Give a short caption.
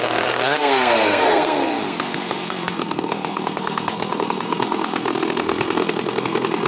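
Freshly ported Stihl 031 AV two-stroke chainsaw running and revved up and down again and again.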